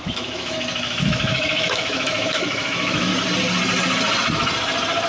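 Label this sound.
motor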